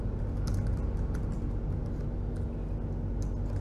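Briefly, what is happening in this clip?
Computer keyboard keys clicking in irregular runs as text is typed, over a steady low hum.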